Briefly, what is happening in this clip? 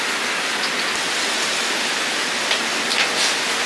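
Food sizzling in hot oil in a wok, a steady hiss with a few light clicks.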